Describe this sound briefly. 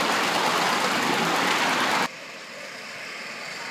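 3½-inch gauge live-steam model of an LMS Stanier 8F 2-8-0 running along its track: a steady noisy running sound of the engine and its wheels on the rails.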